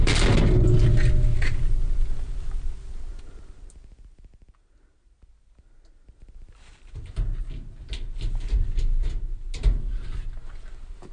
stolzembourg, old copper mine, exit - stolzembourg, old copper mine, exit door
The sound of closing the metal exit door of the mine.
Stolzemburg, alte Kupfermine, Ausgang
Das Geräusch der sich schließenden metallenen Ausgangstür der Mine.
Stolzembourg, ancienne mine de cuivre, sortie
Le bruit de la porte métallique de sortie de la mine qui se referme.
Project - Klangraum Our - topographic field recordings, sound objects and social ambiences